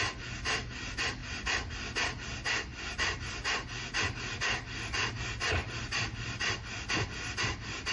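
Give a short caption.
Kapalbhati breathing.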